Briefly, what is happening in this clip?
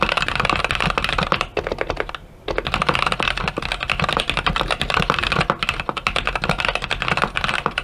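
Fast, continuous typing on a custom 60% mechanical keyboard: brand-new, unlubed stock NovelKeys Cream linear switches on a brass plate in a foam-filled aluminium case, with Cherry-profile keycaps. Rapid keystrokes with a few brief pauses.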